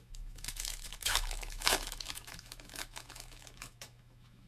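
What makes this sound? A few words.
card pack wrapper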